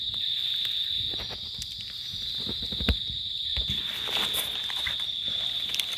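Insects droning steadily in one continuous high-pitched tone, with scattered rustles and crackles of dry leaf litter underfoot.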